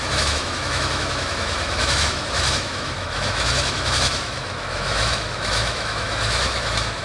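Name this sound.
diesel engine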